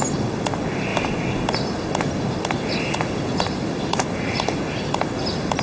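A woman's heeled shoes clicking on hard pavement as she walks, a steady pace of about two steps a second.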